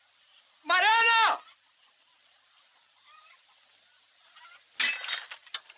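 A loud, drawn-out call, rising then falling in pitch, heard once, then near the end a sudden crash followed by a brief clatter.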